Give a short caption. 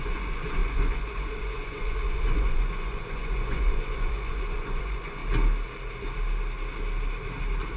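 Jeep driving over a rocky dirt track, picked up by a camera mounted at the front: a steady low rumble of engine and tyres on gravel.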